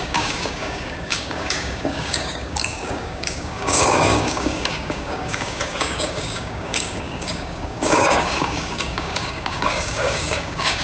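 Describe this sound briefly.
Close-up eating sounds.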